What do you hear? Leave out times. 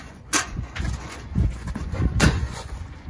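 Thin titanium stovepipe clicking and scraping against the titanium wood stove's top collar as it is seated and pressed into place by hand, in a string of sharp metallic knocks.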